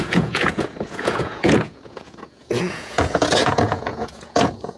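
Snap-on plastic lid of a heavy-duty storage tote being unlatched and pulled off: a series of plastic clacks and knocks, the loudest about one and a half seconds in and another near the end.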